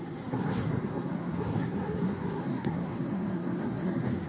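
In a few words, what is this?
car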